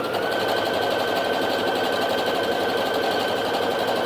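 Brother Innov-is F420 computerised sewing machine stitching a zigzag seam at a steady speed. Its motor whine rises to a steady pitch in the first half second, over a fast, even needle rhythm.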